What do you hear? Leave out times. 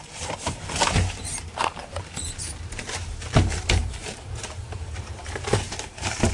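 A Nile monitor scuffling in dry sand and bark as it seizes and struggles with a live mouse: irregular scrapes, scratches and knocks.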